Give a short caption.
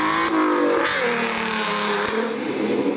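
Car engine revving during a burnout, its pitch climbing, dropping and climbing again before holding high under a hiss of tyre noise.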